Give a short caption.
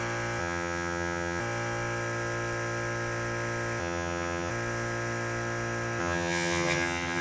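1998 Trane XL1800 heat pump outdoor unit running in defrost mode: its Climatuff reciprocating compressor gives a steady hum made of a low tone and many higher steady tones.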